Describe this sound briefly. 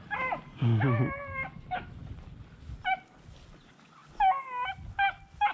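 A pack of rabbit-hunting beagles baying and howling, many drawn-out calls in quick runs with short pauses between.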